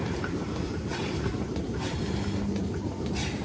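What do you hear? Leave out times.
Milking parlour machinery running with a steady mechanical clatter and hum, broken by short bursts of hissing air as milking clusters are handled and teat cups are put on a cow's teats.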